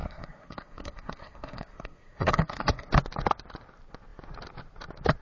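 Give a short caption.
Mountain bike rattling and knocking as it rolls fast over a rough dirt trail.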